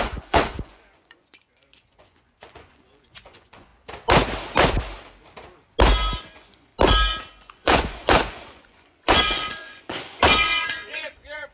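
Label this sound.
pistol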